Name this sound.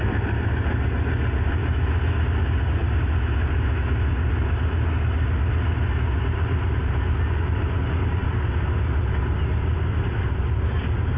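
diesel locomotive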